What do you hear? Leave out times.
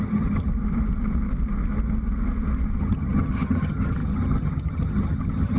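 Steady wind rumble on a bike-mounted GoPro's microphone during a fast bicycle descent on asphalt, with tyre noise from the road.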